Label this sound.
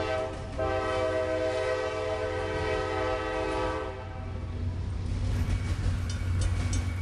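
model train horn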